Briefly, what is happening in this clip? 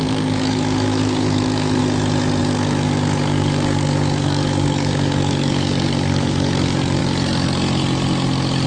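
Swaraj 855 tractor's three-cylinder diesel engine running steadily at an even speed while the tractor is driven along the road, with road and wind noise over it.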